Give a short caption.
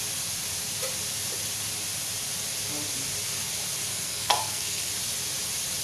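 Vegetables sizzling in a hot steel wok over a gas flame, a steady hiss.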